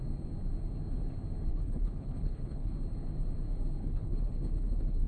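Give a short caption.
Indesit front-loading washing machine spinning after the first rinse: the drum turns at speed with a steady deep rumble.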